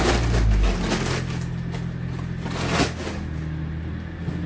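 A clear plastic packaging bag rustling and crinkling as a brush is pulled out of it, most in the first second, with one sharper rustle about three seconds in.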